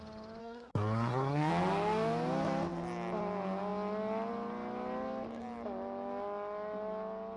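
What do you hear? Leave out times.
A track car's engine accelerating hard from a launch.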